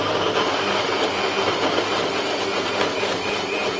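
NutriBullet personal blender motor running steadily as it purées a thick mix of roasted tomatoes, peppers and onion, with a high whine that wavers slightly throughout.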